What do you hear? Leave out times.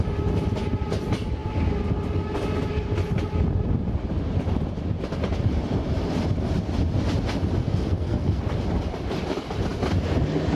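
Passenger train running on jointed track, its carriage wheels clacking over the rail joints.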